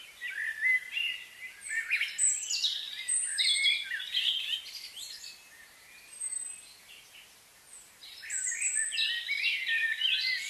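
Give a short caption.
Small birds chirping and calling in quick overlapping phrases.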